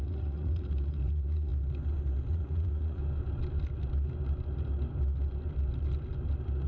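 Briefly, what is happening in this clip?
Steady rumbling wind and road noise on the microphone of a handlebar-mounted camera while riding along the road.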